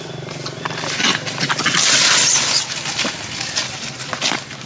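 Dry fallen leaves crackling and rustling as macaques scratch through them and walk over them: scattered crunches, with a dense rustle a couple of seconds in.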